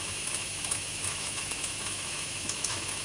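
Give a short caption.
Thin stream of tap water running steadily from a kitchen faucet into the sink, a steady hiss with scattered faint ticks.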